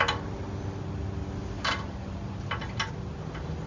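A few light metallic clicks, the clearest about two seconds in, as the intake rocker arm and lash adjuster on a Predator 212cc Hemi engine's cylinder head are handled. The intake valve lash is still loose, as it comes from the factory.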